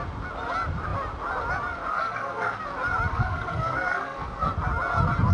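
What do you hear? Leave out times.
A large flock of geese honking continuously, many overlapping calls at once. A few low rumbles come through.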